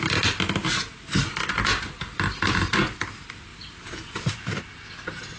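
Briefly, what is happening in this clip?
Table saw running at a steady pitch while cutting a plywood sheet.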